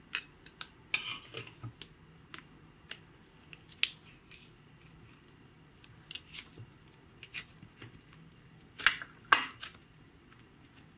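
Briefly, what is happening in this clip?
Thin plastic slime container crackling and clicking as fingers squeeze and bend it to push the slime out. The sharp clicks come irregularly.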